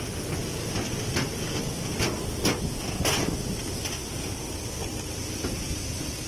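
Footsteps knocking on an aircraft's boarding stairs: a handful of sharp knocks about one to three seconds in and one more near the end. Under them runs a steady hiss of airport apron noise.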